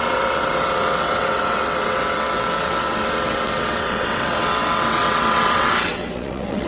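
Drum sander running steadily with a whine, stopping abruptly about six seconds in, leaving faint hiss.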